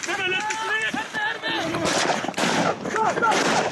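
Automatic rifle fire: rapid shots in quick succession from about two seconds in, with men shouting in the first half.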